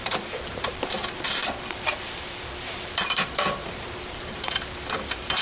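Scattered metal clicks and clinks of a steel wing bracket and its hex bolts being handled and fitted by hand against a sewing-cabinet lift carriage, with a short clatter about a second in and another near the end.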